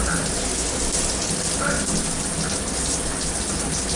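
Shower running: a steady hiss of spray, with water splashing on a man's head and shoulders.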